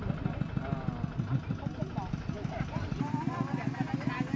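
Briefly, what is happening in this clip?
Single-cylinder diesel engine of a two-wheel 'scissor tractor' chugging steadily at an even, rapid beat while pulling a loaded passenger trailer.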